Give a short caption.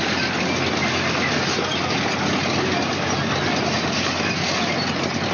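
A wheeled armoured vehicle's engine running steadily at idle, under a dense, even hiss of noise.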